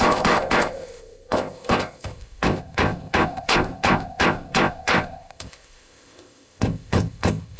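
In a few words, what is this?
hammer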